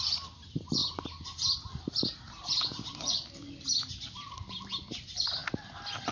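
A small plastic toy truck and a clear plastic wrapping bag being handled: crinkling and irregular small clicks and knocks of plastic. Short high chirps repeat throughout, about one to two a second.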